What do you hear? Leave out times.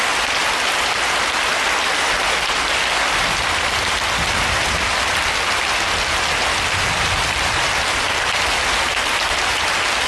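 Steady rain falling, a dense hiss with scattered sharp drop ticks.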